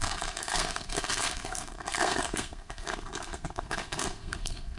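Shiny plastic wrapper of a 2021-22 Upper Deck Ice hockey card pack crinkling and crackling as hands work it open, with the loudest crackle about two seconds in.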